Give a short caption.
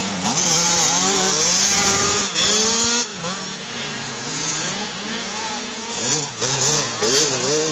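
Several dirt bikes running hard through a corner, one after another. The engine pitch keeps rising and falling as the riders roll off and open the throttle again.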